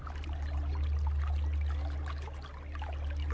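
Rain falling, heard as many separate close drops, over a low steady drone.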